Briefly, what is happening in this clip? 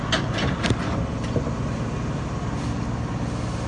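Steady hum of a Hankyu electric train's onboard equipment while the train stands still at a station.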